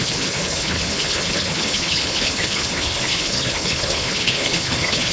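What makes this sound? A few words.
frying food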